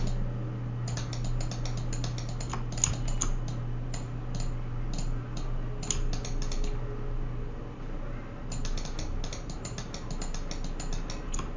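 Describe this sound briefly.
Computer keyboard keys and mouse buttons clicking in irregular runs with short pauses, over a steady low electrical hum.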